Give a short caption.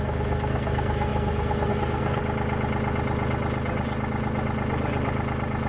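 Komatsu WA20-2E wheel loader's 1,200 cc three-cylinder 3D78AE diesel idling steadily.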